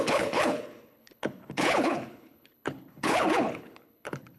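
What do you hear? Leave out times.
Impact gun spinning lug nuts off a car wheel.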